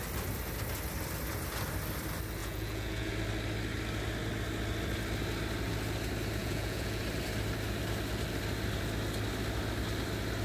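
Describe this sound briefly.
An engine running steadily.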